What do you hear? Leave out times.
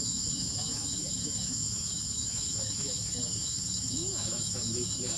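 Steady high-pitched insect chorus, a constant whine.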